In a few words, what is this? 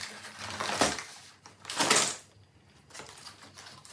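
paper bag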